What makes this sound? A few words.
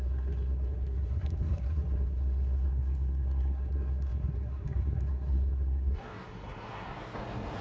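surf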